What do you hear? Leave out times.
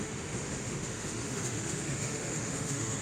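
A long freight train of open coal wagons rolling past: a steady rumble of steel wheels on the rails, with a high hiss running through it.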